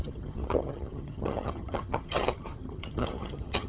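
Crunchy hard taco shells being bitten and chewed: irregular crisp crunches, the loudest a little past halfway.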